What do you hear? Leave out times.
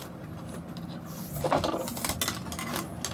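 Small metal crocodile clips and wires being handled on a wooden table: light clicks and a few sharper knocks.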